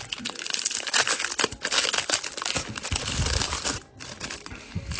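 A baseball card pack's wrapper crinkling and tearing as it is ripped open, busiest for the first four seconds and then dying down to light rustling.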